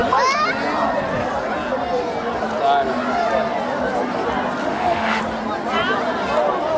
In the beach - Happy New Year!
- Trairi - Ceará, Brazil, 1 January 2013, 01:16